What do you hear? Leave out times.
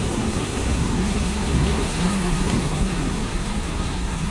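Steady low hum of a motor vehicle engine running, over general street noise.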